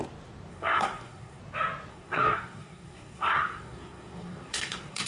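A dog barking about five times, in short separate barks spread over a few seconds. Near the end comes a brief scraping, hissing noise.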